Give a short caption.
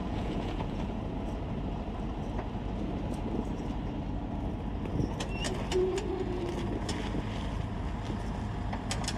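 An engine running steadily at an even speed.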